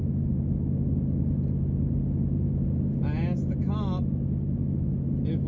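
Steady low drone of a running car heard from inside the cabin, with a brief vocal sound a little past the middle.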